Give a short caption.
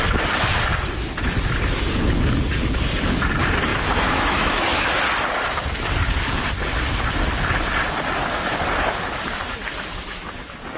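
Wind buffeting the microphone of a camera carried by a skier moving downhill, a heavy rumble.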